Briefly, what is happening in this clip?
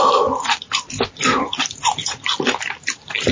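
A person chewing braised ox feet close to the microphone.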